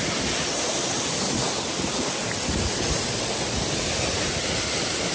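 Steady rush of a small waterfall pouring over rocks into a river, close by.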